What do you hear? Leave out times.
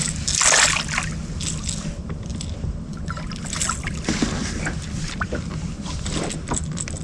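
Water sloshing and lapping around a small fishing boat over a steady low hum.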